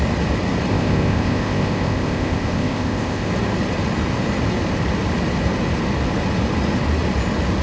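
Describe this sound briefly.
Car driving, a steady low rumble of road and engine noise with no sudden events.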